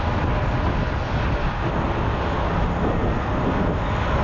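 Wind rushing over the microphone with road noise while riding a scooter: a steady, loud, low rumble.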